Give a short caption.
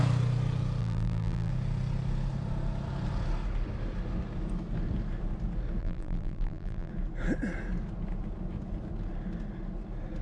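Steady wind and road noise from a bicycle climbing a road hill.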